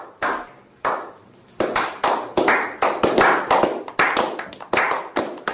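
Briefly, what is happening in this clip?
A slow clap from a small group of people: a few single hand claps with pauses between them, quickly joined by more clappers into faster, louder applause.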